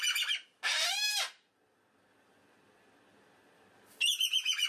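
Moluccan cockatoo calling loudly: a harsh, rapidly pulsing screech, then a pitched call that rises and falls, and after a pause of about two and a half seconds another harsh screech.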